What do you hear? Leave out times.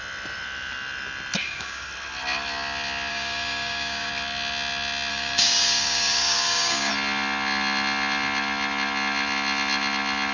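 Small electric air compressor of the trike's air-ride suspension humming steadily, its pitch stepping a couple of times.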